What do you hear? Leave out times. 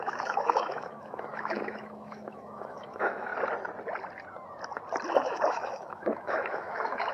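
Double-bladed kayak paddle stroking through lake water from an inflatable kayak.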